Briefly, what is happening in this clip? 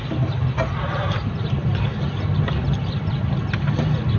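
Metal spoons clicking against plastic bowls and noodles being eaten.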